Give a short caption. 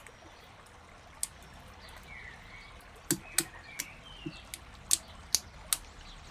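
Plastic building bricks clicking and knocking as they are handled and pressed together.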